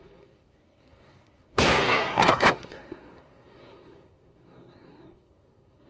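A single loud hunting rifle shot about one and a half seconds in, its report rolling on for about a second, fired at a yearling wild boar that drops to the shot.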